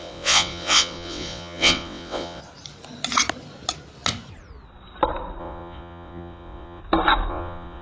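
Steel spoon clinking against a stainless steel bowl while tossing cut raw mango pieces: a string of sharp, unevenly spaced clinks.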